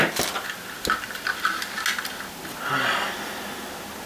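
Handling clicks and taps of small plastic parts as a 9-volt battery and its snap connector are fitted into a wireless microphone transmitter's battery compartment: a few sharp clicks in the first two seconds, then a soft hiss about three seconds in.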